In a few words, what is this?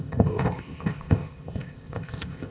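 kayak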